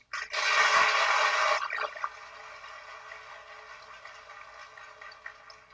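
Audience applauding in an old, lo-fi archival recording. It swells suddenly about half a second in, is loudest for just over a second, then carries on more quietly and fades near the end.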